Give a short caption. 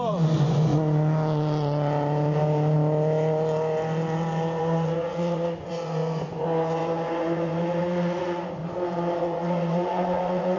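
Rally car engine running hard at high revs, a continuous engine note that slowly rises and falls as the car works through the stage.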